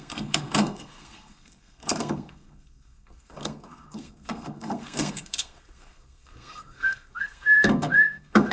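Wrench and metal parts knocking and clanking on a tractor in a run of separate strikes, loudest near the end. A person whistles a few wavering, rising notes about six and a half seconds in.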